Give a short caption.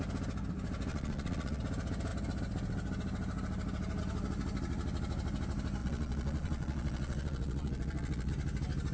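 Race car's flathead engine running steadily at idle with the throttle left alone.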